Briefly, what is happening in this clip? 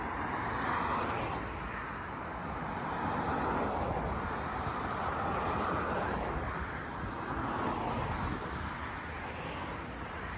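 Street traffic.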